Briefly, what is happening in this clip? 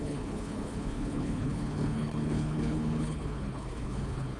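Car engine and tyre noise heard from inside the cabin, driving on a wet highway.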